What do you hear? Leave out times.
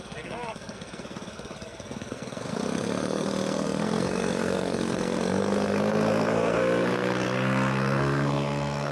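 Saito 1.00 four-stroke glow engine of a Hanger 9 P-40 RC warbird running at low throttle on the ground, its level swelling and dropping with the throttle.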